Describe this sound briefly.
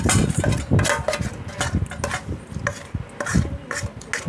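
Plastic spoon scraping and knocking against an aluminium pot as shrimp salad is scooped out into a bowl: a string of irregular scrapes and short knocks.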